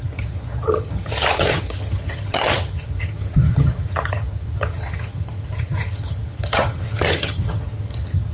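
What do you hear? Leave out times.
Thin white packing sheet crinkling and rustling in irregular bursts as a skateboard deck is handled, lifted and turned over on it.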